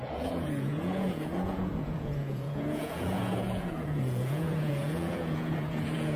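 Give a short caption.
2019 Yamaha GP1800R WaveRunner's engine running under way. Its pitch dips and rises a few times with the throttle.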